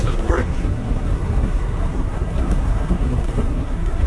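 Motorcycle at highway speed: heavy wind rush and buffeting on the microphone over the engine and road noise. A short snatch of a voice comes in about half a second in.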